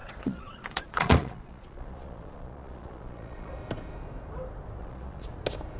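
A door banging shut: a few knocks about half a second in, the loudest about a second in, followed by faint room ambience with a couple of small clicks.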